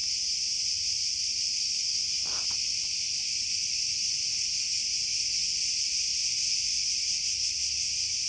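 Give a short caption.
Steady, loud chorus of summer cicadas singing in the trees.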